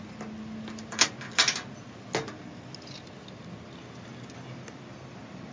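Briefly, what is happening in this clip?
Small sharp clicks and taps of metal tools and phone parts being handled, about eight scattered through the stretch, a couple in quick pairs, over a faint steady hum.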